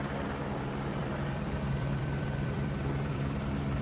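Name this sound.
helicopter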